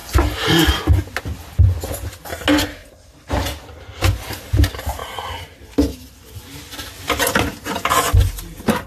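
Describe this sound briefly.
Irregular knocks, clicks and rustling from gloved hands handling the drain pipes and pop-up drain linkage inside a bathroom sink cabinet.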